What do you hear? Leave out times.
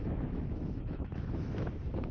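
Wind buffeting the microphone: a steady, low rushing noise.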